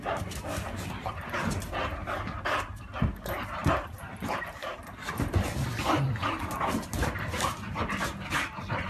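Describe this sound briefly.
A boxer and a Portuguese water dog play-wrestling, mouths open on each other, making a dense run of short, irregular breaths and mouth noises.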